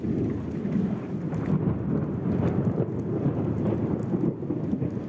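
A long roll of thunder rumbling loudly over steady rain falling on the street.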